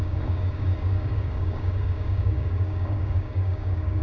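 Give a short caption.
Steady low rumble of a car's engine and tyres on a wet road, heard from inside the cabin while driving.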